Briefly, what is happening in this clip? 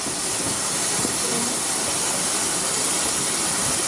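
Hunslet Austerity 0-6-0 saddle-tank steam locomotive standing with steam hissing steadily.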